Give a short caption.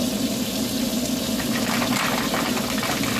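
Kitchen tap running steadily, its stream of water splashing into a stainless steel sink.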